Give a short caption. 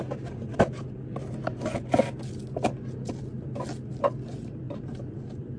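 Cleaver chopping garlic and shallots on a cutting board: irregular knocks of the blade hitting the board.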